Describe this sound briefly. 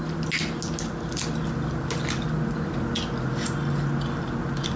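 Chewing and wet mouth sounds from eating sauced, boiled shrimp, with scattered soft clicks and smacks over a steady low hum.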